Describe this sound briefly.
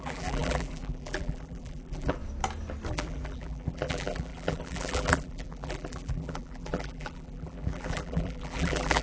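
Plastic baling straps rustling and crinkling as thin strips are pulled through and wrapped around a basket handle, with a few louder scrapes and clicks.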